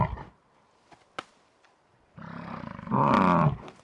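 American bison bellowing: a deep, drawn-out call trails off in the first half-second, then after a pause a second bellow starts as a low grunt and swells loud about three seconds in before cutting off.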